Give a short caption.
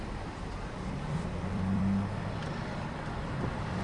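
2008 Hyundai Accent's 1.6-litre four-cylinder engine running as the car drives off, heard from inside the cabin.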